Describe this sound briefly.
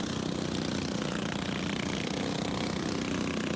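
Small engine of a junior sprint car buzzing steadily as it laps a dirt oval, growing louder and fainter as the car comes round.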